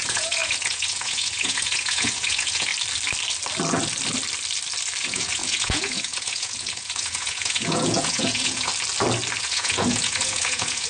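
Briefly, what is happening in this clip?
Green chillies and garlic sizzling in hot mustard oil in a karahi.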